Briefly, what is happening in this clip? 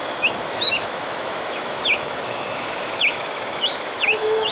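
Rainforest ambience: a distant troop of howler monkeys roaring as a steady low drone, with many short bird chirps and whistles scattered over it and a thin steady high tone.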